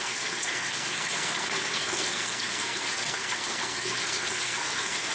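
Steady rush of running, bubbling water with a fine crackle, with a single sharp click about three seconds in.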